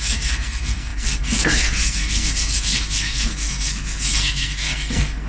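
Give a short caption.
A pastel and charcoal stick scratching and rubbing across a stretched canvas in quick, repeated strokes.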